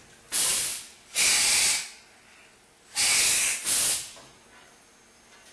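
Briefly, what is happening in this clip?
CNC vertical machining centre cutting under flood coolant: a steady spraying noise with a thin high whine.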